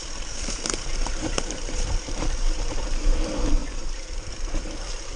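Mountain bike riding fast down a dirt forest trail: tyres rolling over loose dirt and the bike rattling over bumps, with wind buffeting the microphone. A couple of sharp knocks about one and nearly one and a half seconds in.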